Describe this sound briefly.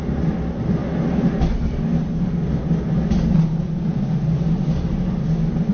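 A passenger train running, heard from inside the carriage as a steady, unbroken low rumble.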